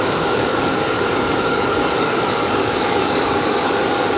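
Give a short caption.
Steady rushing roar of aircraft jet-turbine noise on an airport apron.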